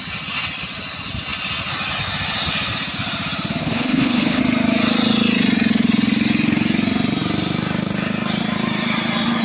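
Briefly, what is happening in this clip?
Gas welding torch hissing steadily while it welds a broken rod on a motorcycle.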